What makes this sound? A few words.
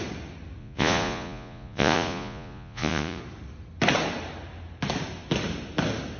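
marching footsteps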